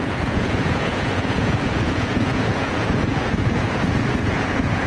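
Kerala temple-festival fireworks (vedikettu) going off in a rapid, dense barrage, the bangs running together into one continuous din with no break.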